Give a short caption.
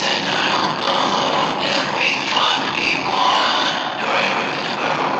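A person's voice run through CapCut's 'Losing Sanity' and 'Werewolf' voice effects, playing back as a dense, harsh, distorted wash with no clear words.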